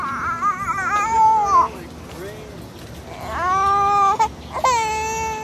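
A young child crying in three long, high wails, the first wavering and dropping at its end, the last held steady.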